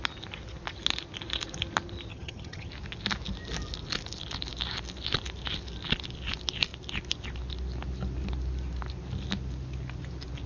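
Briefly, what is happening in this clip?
A kitten chewing small raw whole fish: steady, irregular crunchy bites and wet chewing clicks as the fish's bones and flesh break up.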